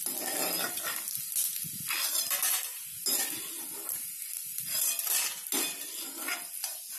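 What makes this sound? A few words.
frying food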